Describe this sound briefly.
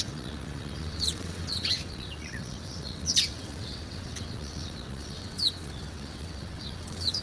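Sparrows and other small songbirds chirping in short, sharp calls at irregular intervals, over a steady low background rumble.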